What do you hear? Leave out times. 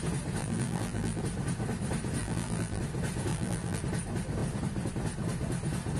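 A train running across a bridge: a loud, steady rumble of wheels on the rails, with a few clacks of the wheels over rail joints.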